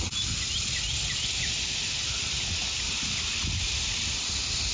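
Steady hiss of rushing water, with a few faint short chirps over it.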